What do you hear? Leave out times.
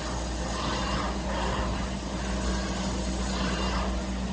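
CNC mill running a tapping cycle with an OSG A-Tap spiral point tap under flood coolant: a steady low machine hum with the hiss of coolant spray, which swells and fades a few times as the tap feeds in and out of the holes.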